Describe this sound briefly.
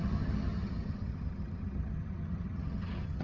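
JCB 3CX backhoe loader's four-cylinder diesel engine running as the machine creeps forward.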